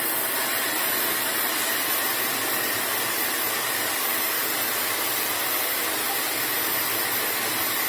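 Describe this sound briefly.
Coshare Essence Ring hair dryer running steadily on low fan speed and medium heat: an even rush of air with a faint steady whine.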